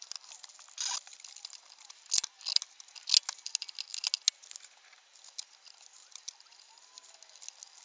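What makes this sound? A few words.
heat gun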